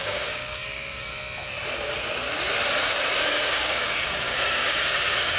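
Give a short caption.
Electric motors of a radio-controlled scale-model Volvo wheel loader whining as it drives and works its bucket in wet mud.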